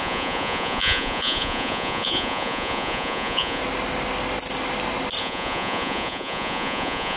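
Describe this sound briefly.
Spoon and fork clinking and scraping against ceramic bowls while eating rice, about ten light, irregular clinks.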